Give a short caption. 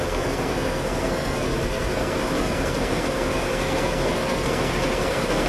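Motorboat engine running steadily, a constant drone with a thin, steady whine through it.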